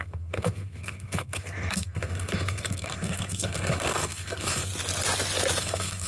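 Clear plastic shrink wrap being slit with a utility knife and peeled off an album box by hand: a run of irregular crinkles and tearing crackles.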